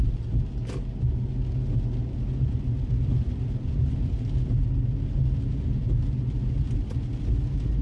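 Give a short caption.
Car interior noise while driving on wet roads in the rain: a steady low rumble of engine and tyres heard from inside the cabin, with occasional sharp ticks.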